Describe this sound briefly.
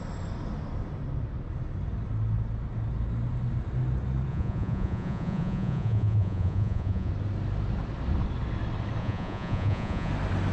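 Car driving on a street: a steady engine hum under road and tyre noise.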